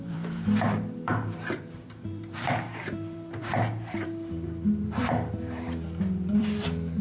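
Kitchen knife slicing through peeled raw potatoes on a wooden cutting board. There are about five cuts at uneven intervals, each a short slicing swell ending in a sharp knock of the blade on the board.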